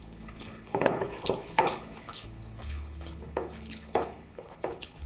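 Hands eating rice and chicken curry off plates: a string of short, irregular clicks and knocks as fingers scrape the plates and a plate is picked up and handled.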